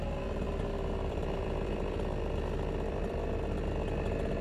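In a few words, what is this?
chainsaw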